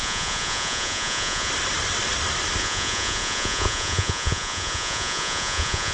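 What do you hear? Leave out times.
Waterfall and river rapids rushing steadily, with occasional low thumps on the microphone.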